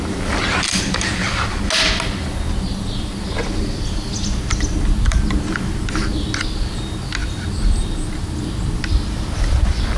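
Hand-cocking and loading of an EK Archery Cobra RX crossbow: two sharp clicks about a second apart near the start, followed by a string of faint clicks and rattles of the mechanism and bolts.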